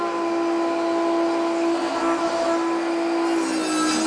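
Portable table saw running with a steady whine. About three and a half seconds in, the pitch starts to dip and waver and a hissing cut noise rises as the blade begins ripping a board into thin trim strips.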